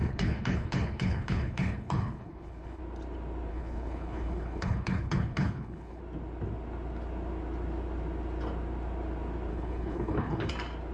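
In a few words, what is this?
power tool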